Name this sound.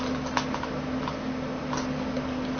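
computer mouse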